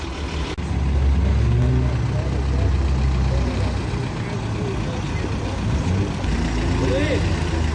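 Low, steady rumble of vehicle engines idling and road traffic, with people talking in the background. A brief drop-out just under half a second in.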